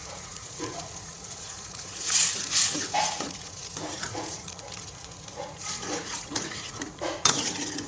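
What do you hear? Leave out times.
Metal ladle scraping and knocking against an aluminium wok while a coconut-milk vegetable curry is stirred.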